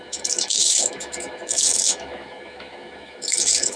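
Clear plastic film crinkling as it is handled and gathered over a quilt: three brief, faint crinkles.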